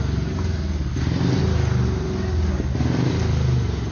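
Speedway motorcycles' 500 cc single-cylinder methanol engines running, the engine note rising and falling.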